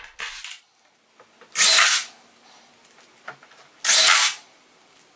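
Power drill run in two short bursts of about half a second each, some two seconds apart, working into wood.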